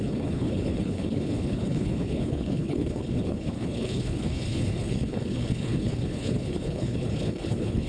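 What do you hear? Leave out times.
Steady wind and road rush from a vehicle travelling fast downhill, with a faint hum that comes and goes.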